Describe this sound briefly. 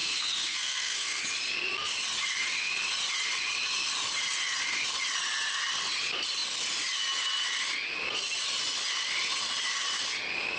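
Table saw cutting a plywood panel: a steady whine whose pitch wavers up and down as the blade is loaded.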